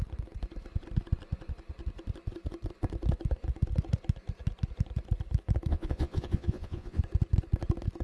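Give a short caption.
Fingertips tapping rapidly on a white plastic tub held close to the microphone: a dense, continuous run of soft taps that starts suddenly, over a steady sound of rain.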